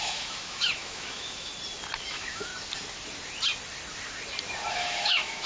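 Sparrow chirping: about five short, sharp single chirps spaced a second or so apart, the loudest near the end.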